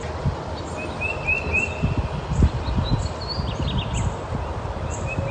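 Songbirds chirping in a wooded backyard: a quick run of short chirps about half a second in and again near the end, with a few other brief high calls between them, over an uneven low rumble.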